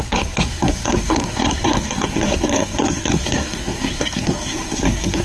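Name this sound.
roof rack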